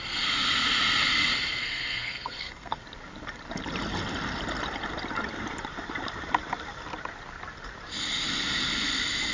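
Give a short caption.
A scuba diver breathing underwater through a regulator.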